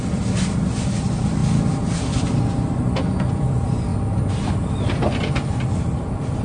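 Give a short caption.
A motor running steadily with a low drone.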